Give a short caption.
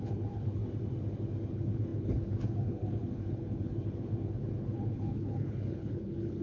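Regio 2N double-deck electric train standing at a platform with its doors open, its on-board equipment giving a steady hum with a few faint clicks.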